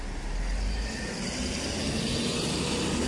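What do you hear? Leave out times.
Street traffic: a motor vehicle running past with a low engine rumble and tyre hiss.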